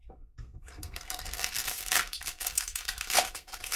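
Foil trading-card pack wrapper crinkling as it is handled and opened, with a busy crackle starting about a second in.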